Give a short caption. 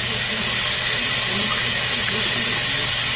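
Washing machine filling with water: a steady hiss of running water, unchanging throughout.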